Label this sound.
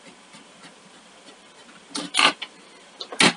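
video recorder mechanism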